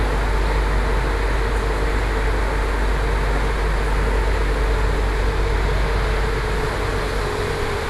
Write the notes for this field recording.
Brown Line (Taipei Metro)from Zhongxiao Fuxing Station to Songshan Airport Station, Sony PCM D50 + Soundman OKM II